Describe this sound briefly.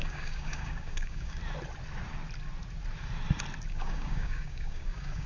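Kayak paddle blades dipping and pulling through calm sea water, with splashing and trickling off the blades and water lapping on a plastic sit-on-top kayak's hull, over a steady low rumble.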